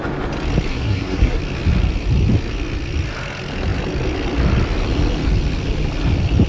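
Mountain bike ridden along a dirt forest singletrack: low, uneven wind rumble on the microphone with tyre noise and irregular knocks from bumps in the trail.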